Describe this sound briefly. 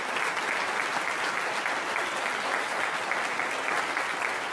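A large hall of delegates applauding at length.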